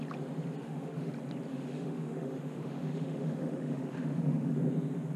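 Steady low outdoor rumble, swelling slightly about four seconds in, with a few faint bird chirps.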